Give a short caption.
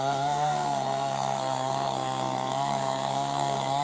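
Star Kut SKE-CS 22 chainsaw running at high throttle.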